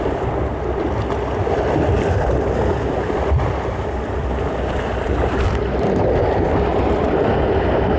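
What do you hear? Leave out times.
Choppy sea waves washing steadily, with wind buffeting the microphone; the sound starts abruptly after a brief gap.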